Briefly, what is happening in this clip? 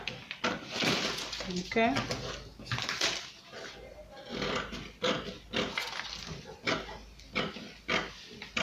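Scissors cutting through a paper sewing pattern: a steady run of irregular snips with paper rustling as the sheet is turned.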